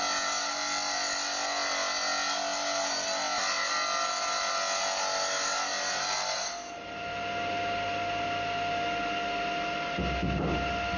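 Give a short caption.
Table saw starting up, its blade rising to a steady whine.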